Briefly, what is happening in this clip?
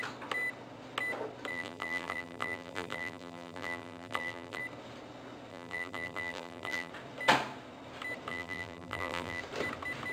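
VPC-100 handheld vehicle PIN code calculator beeping as its keypad buttons are pressed: a string of short, high beeps in uneven groups, one per key press while a password is entered.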